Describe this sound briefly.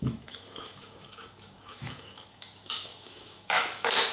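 Someone eating at a table: quiet chewing broken by a few sharp clinks and knocks of tableware on a plate.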